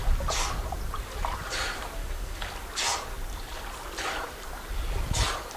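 Swimming strokes splashing in cold reservoir water, a regular splash about once a second, over a steady low rumble.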